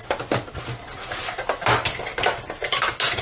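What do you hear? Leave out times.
Scattered light clicks and taps of a screwdriver and plastic pry tools against a plastic set-top box case while prying at the clips that hold its lid.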